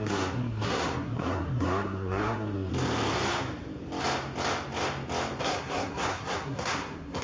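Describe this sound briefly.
Honda CRF pit bike's small single-cylinder four-stroke engine, fitted with a Yoshimura exhaust, running and being revved up and down.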